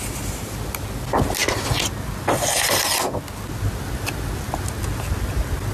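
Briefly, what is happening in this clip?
A clear plastic photocard sleeve crackling and rustling as a photocard is slid into it and handled.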